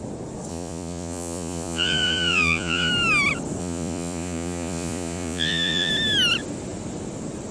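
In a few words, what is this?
grebe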